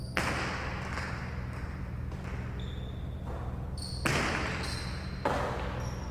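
Jai alai pelota striking the wall and cestas during a rally. There are three sharp cracks, about half a second, four and five seconds in, each ringing and echoing briefly in the court. The first follows the serve.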